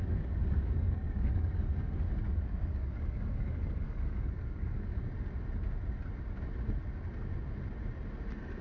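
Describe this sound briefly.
Steady low rumble of a car driving on a rough, unpaved dirt road, heard from inside the cabin: tyre and road noise mixed with the engine.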